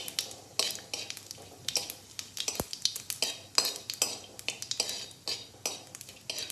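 Steel spoon scraping and clinking against the inside of a steel kadai, stirring cumin seeds and a bay leaf frying in mustard oil for a tadka, in quick irregular strokes about two or three a second.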